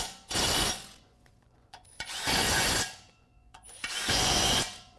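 Cordless impact wrench hammering flex plate bolts tight, in four bursts of about half a second to a second each, with small metallic clicks between them.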